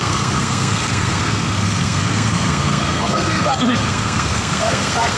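Steady city road traffic on a wet street: a constant hum of car and autorickshaw engines with tyre noise, and brief voices about three and a half seconds in.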